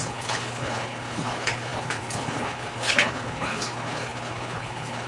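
Light wooden knocks and scrapes of honeycomb frames being worked loose in a wooden hive box, a scattering of short clicks with a slightly longer scrape about three seconds in, over a steady low hum.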